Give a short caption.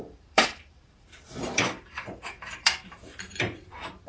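Irregular metallic clicks, knocks and scrapes as the electric clutch pulley on a riding mower's engine shaft is handled and worked loose by hand after its bolt is removed.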